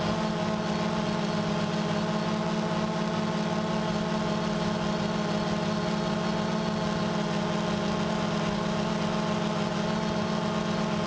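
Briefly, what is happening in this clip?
Multirotor drone's electric motors and propellers running in flight, a steady pitched hum heard up close from the drone's onboard camera.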